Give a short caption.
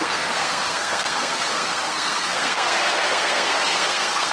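Water splashing and sloshing in a pool as a polar bear swims.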